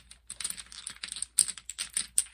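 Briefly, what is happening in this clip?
Double-six dominoes clicking and clattering against each other as they are shuffled in the hands.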